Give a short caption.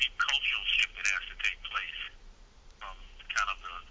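A person talking with thin, phone-like sound, over a steady low hum.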